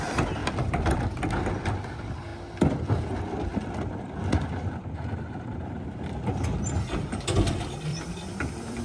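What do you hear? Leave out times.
Mack Granite Heil rear-loader garbage truck running at the curb while its rear tippers lift and dump recycling carts, with repeated knocks and bangs of the carts against the hopper.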